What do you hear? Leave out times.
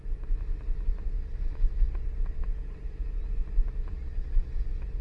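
Boat engine running with a steady low hum, over a low rumble, with scattered faint clicks throughout.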